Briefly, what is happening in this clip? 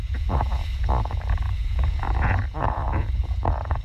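Heavy wind rumble on a board-mounted action camera's microphone while windfoiling.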